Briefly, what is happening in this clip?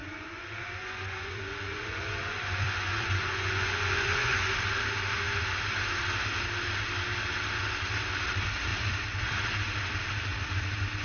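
Onboard sound of a 2007 Honda CBR1000RR Fireblade's inline-four engine at full track pace, with a loud wind rush on the microphone.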